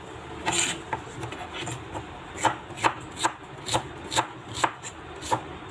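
Chef's knife dicing a peeled onion on a plastic cutting board: sharp knocks of the blade on the board, about two a second.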